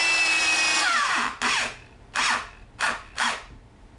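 Corded electric drill driving a long wood screw: the motor runs steadily with a high whine, spins down about a second in, then gives four short bursts as the trigger is blipped to seat the screw.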